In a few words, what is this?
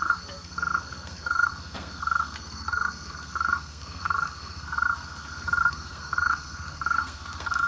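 frog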